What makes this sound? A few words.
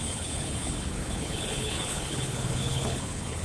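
traffic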